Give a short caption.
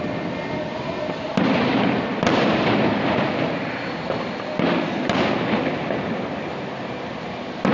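Aerial fireworks shells bursting in a display: about a dozen sharp bangs at irregular intervals, several in quick pairs. Each bang trails off in a rumbling echo with crackling.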